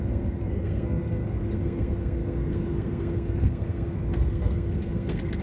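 Cabin noise of a jet airliner rolling out on the runway after landing, with its ground spoilers raised: a steady low rumble from the wheels and engines. A steady hum runs under it and drops out shortly before the end.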